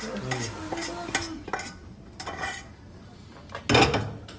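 Metal spatula scraping and clicking against a stainless steel frying pan on a gas hob, with oil sizzling in the pan, and one loud clank about four seconds in.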